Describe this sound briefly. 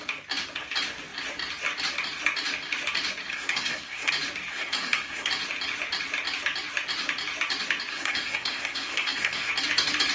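Homemade lever-and-spring magnet pedal-assist rig on a bicycle's rear wheel running: rapid metallic clicking and clattering from its aluminium arms, springs and chain.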